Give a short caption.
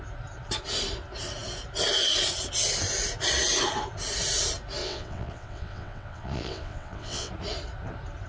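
A man breathing hard through the mouth: faint, irregular puffs of breath.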